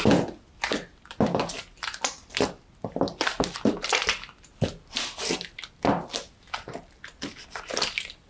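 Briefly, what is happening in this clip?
Green slime being squashed under high-heel platform sandals: irregular squelching and crackling as the soles press, smear and lift off the sticky slime, with a few sharp knocks of the heel and platform sole on the laminate floor.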